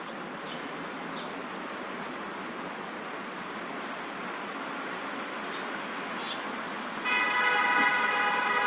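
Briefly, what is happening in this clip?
Steady hum of distant city traffic with small birds giving short, high, downward-sliding chirps again and again.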